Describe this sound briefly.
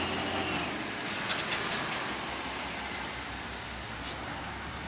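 Automated side-loader garbage truck revving its engine up and down again and again to drive the hydraulic arm.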